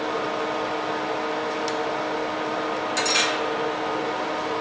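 Steel stick-welding electrode tossed onto a steel welding table, a short metallic clatter about three seconds in, over a steady hum.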